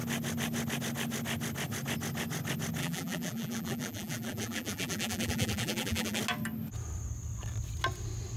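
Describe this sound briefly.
Bow drill burn-in: an oak spindle, spun back and forth by a bow under a plastic bearing block, grinding into an oak fireboard in a steady rhythm of strokes.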